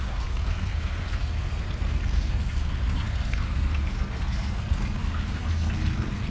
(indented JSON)
{
  "title": "Oakwood Cemetery, Austin, TX, USA - Cemetery Irrigation Duct 1",
  "date": "2015-11-01 17:10:00",
  "description": "Recorded with a pair of DPA 4060s and a Marantz PMD661",
  "latitude": "30.28",
  "longitude": "-97.73",
  "altitude": "173",
  "timezone": "America/Chicago"
}